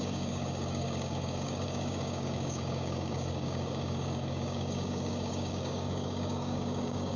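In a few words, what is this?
tractor engine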